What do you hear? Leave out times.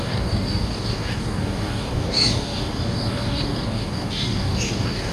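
Outdoor ambience: a steady high-pitched insect drone and birds chirping.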